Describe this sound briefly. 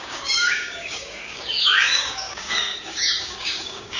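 Pet parrots calling.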